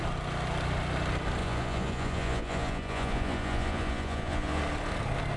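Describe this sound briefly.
Engine and road noise heard from a moving motorcycle: a steady low drone that changes little.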